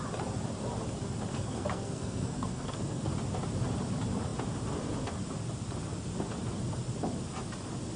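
Steady low rumbling noise with scattered light knocks of footsteps on wooden stage boards.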